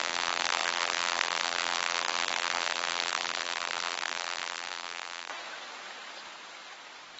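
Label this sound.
water and birds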